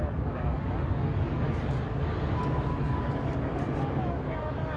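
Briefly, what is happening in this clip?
Jet airliner engines during climb-out after takeoff: a steady, loud rumble with a held tone.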